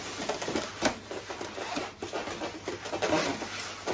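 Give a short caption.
Large cardboard box being slid up and off polystyrene packing blocks: cardboard scraping and rubbing on polystyrene, with repeated knocks and rustles.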